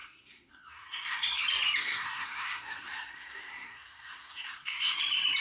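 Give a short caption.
Several small cage birds chattering and squawking nonstop, with louder spells of calls a few times.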